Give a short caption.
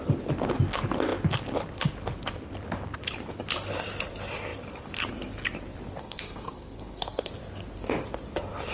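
Close-miked eating of rice and chicken curry by hand: chewing and wet mouth sounds with many sharp, irregular clicks, along with the fingers mixing the rice and curry on a steel plate.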